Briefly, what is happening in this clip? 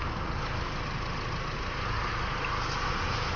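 Steady vehicle and road noise beside a wet road.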